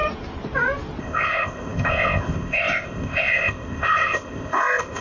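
A cat meowing in a steady series of short meows, about nine of them, one every two-thirds of a second or so.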